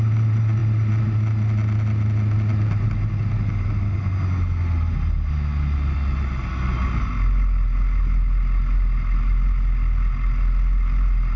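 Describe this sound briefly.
Motorcycle engine running while riding, over steady wind and road noise.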